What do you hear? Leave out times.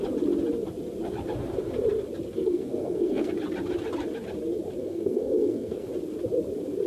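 A loft full of Serbian highflyer pigeons cooing continuously, many birds overlapping into one low, steady warble, with a few sharp taps here and there.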